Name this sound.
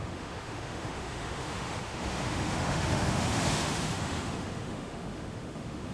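ocean waves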